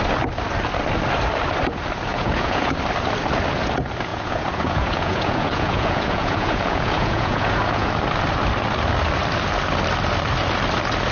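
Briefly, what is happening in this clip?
Steady rain hiss, broken by several sharp knocks of a heavy curved knife chopping skipjack tuna on a wooden block.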